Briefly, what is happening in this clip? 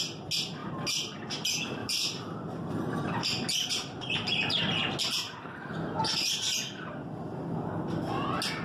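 A colony of caged budgerigars and blue masked lovebirds chirping and squawking, a constant chatter of short, shrill calls coming in quick bursts.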